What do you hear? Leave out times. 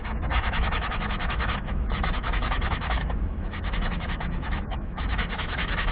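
An oak walking-stick handle being hand-sanded with a strip of abrasive paper: fast back-and-forth rubbing strokes.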